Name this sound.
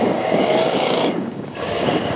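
buggy engine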